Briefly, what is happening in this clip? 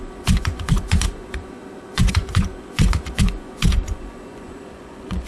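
Typing on a computer keyboard.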